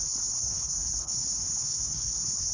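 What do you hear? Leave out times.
A steady, high-pitched drone of insects chirring in the trees, unbroken throughout, with a low rumble underneath.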